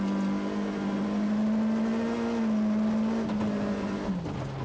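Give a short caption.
Rally car heard from inside the cabin at full attack on a gravel stage. The engine is held high in its revs, dropping briefly at gearshifts and lifts many times and climbing again, with gravel and stones clicking and rattling against the car.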